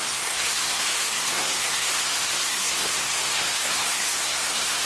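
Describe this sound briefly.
Steady rain falling, an even hiss.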